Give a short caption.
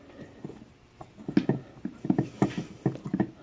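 8-32 tap turned by hand in a tap handle, cutting threads into a hole in a soft metal tube.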